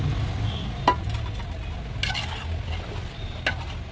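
Metal slotted spatula stirring thin masala gravy in a large aluminium pot, with sharp metal clinks against the pot about a second in, just after two seconds, and near the end, over a steady low rumble.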